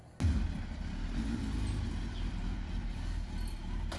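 A motor vehicle's engine running, a loud, steady low rumble that starts abruptly with a click about half a second in.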